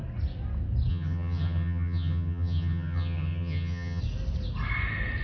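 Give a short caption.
A cat lapping water from a plastic tub.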